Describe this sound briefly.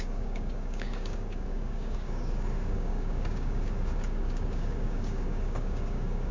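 Steady low drone of a coach bus heard from inside the passenger cabin, with a few faint clicks over it.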